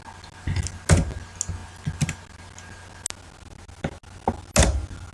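Computer keyboard keystrokes while code is being edited: about nine separate clicks at irregular spacing, the loudest about three-quarters of the way through.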